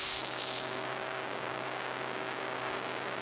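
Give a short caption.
Sport motorcycle engine running steadily at high cruising speed, heard under heavy wind and road noise.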